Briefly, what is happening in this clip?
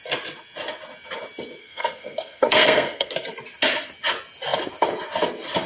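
Clattering and knocking of a pop-up toaster being handled and set down on a steel plate, with a screwdriver wedged into its lever, as metal and plastic clink and rattle.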